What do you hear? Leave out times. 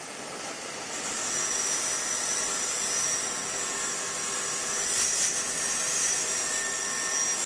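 Bench grinder with a belt-sander attachment grinding metal tubing: a loud, steady grinding hiss over the motor's hum.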